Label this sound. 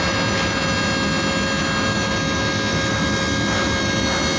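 lab analyzer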